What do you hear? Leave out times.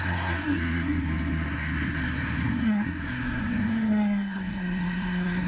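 BMW S1000RR superbike's inline-four engine pulling hard on track, heard on board. Its note holds high for most of the time.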